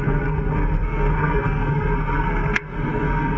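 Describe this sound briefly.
Steady drone of wind and road noise on a handlebar-mounted action camera as the bicycle rides along.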